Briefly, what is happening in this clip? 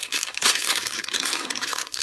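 Clear plastic bags crinkling as they are handled and pulled open around a small plug wrapped in plastic.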